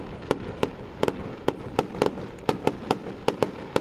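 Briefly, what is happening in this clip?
Fireworks going off.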